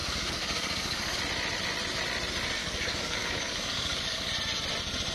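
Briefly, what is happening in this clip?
Homemade engine-driven circular sawmill running steadily, its large blade ripping a log lengthwise into planks.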